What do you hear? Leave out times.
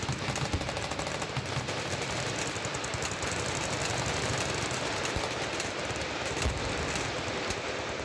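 Many machine guns firing full-auto at once: a continuous, unbroken clatter of overlapping bursts with no pauses.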